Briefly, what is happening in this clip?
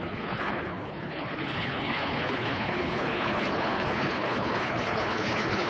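Airbus A380's four jet engines passing overhead.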